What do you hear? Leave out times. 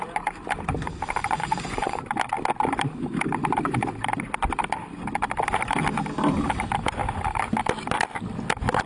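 Scuba diver breathing through a regulator underwater.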